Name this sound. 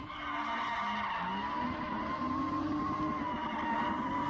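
drifting car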